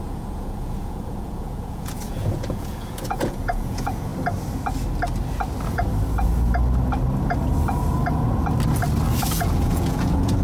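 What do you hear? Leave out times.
Car engine and road rumble heard from inside the cabin while driving slowly. The rumble drops as the car slows for a stop.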